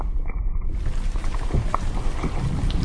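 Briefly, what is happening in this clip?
Steady crackling noise full of small scattered clicks over a low hum.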